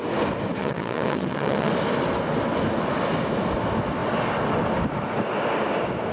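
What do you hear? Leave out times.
Jet airliner's engines running loud and steady as it arrives to land, a dense rushing jet noise with faint whining tones in it.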